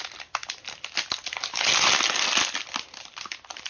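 Clear plastic wrapping around a bundle of small bags of diamond-painting drills crinkling as it is handled, in scattered crackles with a louder, denser rustle about two seconds in.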